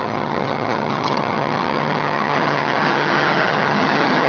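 Steady rushing background noise that swells to a peak about three seconds in and then eases, with a few faint ticks over it.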